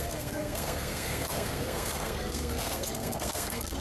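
Voices of many people chattering at once on a busy beach, with footsteps crunching on pebbles about every half second.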